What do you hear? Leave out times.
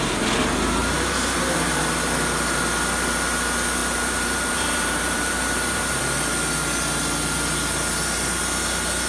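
Wood-Mizer LT35 portable band sawmill running.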